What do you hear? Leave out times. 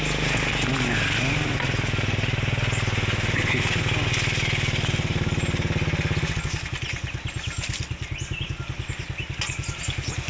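A small engine running steadily.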